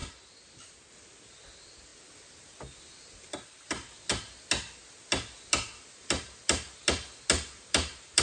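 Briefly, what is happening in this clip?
Hammer driving nails into wood.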